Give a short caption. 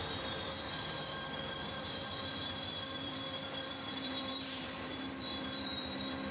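Amtrak Southwest Chief pulling into the station behind GE P42DC locomotives.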